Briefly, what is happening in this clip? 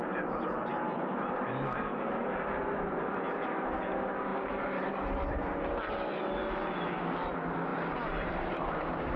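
Historic racing car engines running hard on the circuit, several cars passing one after another, their engine pitch rising and falling as they go by.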